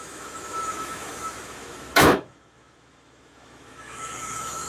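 The hood of a 1964 Ford Thunderbird slammed shut once, a single loud bang about two seconds in, over the steady sound of the car's running engine, which is quieter after the hood closes.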